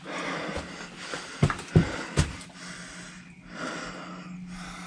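A man breathing heavily close to the microphone as he walks, the breaths rising and falling, with three sharp steps or knocks on the path around the middle.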